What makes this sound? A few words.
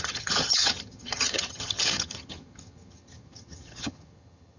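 booster pack wrapper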